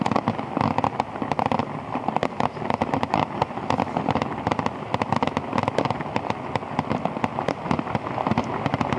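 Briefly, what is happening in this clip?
Fireworks finale barrage: aerial shells bursting in rapid, overlapping succession, a dense stream of bangs.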